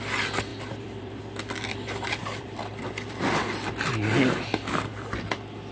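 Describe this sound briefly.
Cardboard box being handled and opened, with repeated scraping and rustling as a plastic bean bag toss target is slid out of it. A steady low hum runs underneath.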